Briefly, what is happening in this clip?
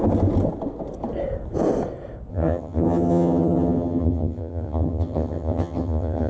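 1999 Honda CR250 two-stroke single-cylinder engine running unevenly, surging in several loud bursts with dips between as it struggles to stay running. It dies when put in gear, almost like it's running out of fuel.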